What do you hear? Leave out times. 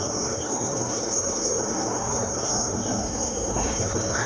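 A steady, high-pitched chorus of insects chirring without a break, over a faint background hiss.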